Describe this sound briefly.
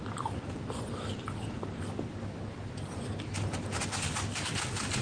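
Flaky freezer frost being bitten and chewed, crisp crunching close to the microphone.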